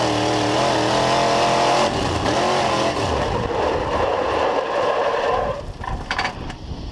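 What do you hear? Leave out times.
Dirt late model's 602 crate V8 at speed, heard from inside the cockpit.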